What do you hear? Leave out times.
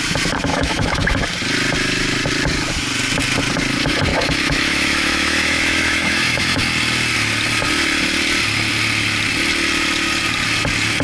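Dirt bike engine running while riding, its pitch stepping up and down as the throttle opens and closes.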